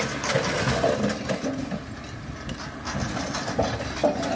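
Compact tractor engine running under load as its front loader pushes into a collapsing old wooden building, with knocks, creaks and crashes of breaking boards and falling bricks over it.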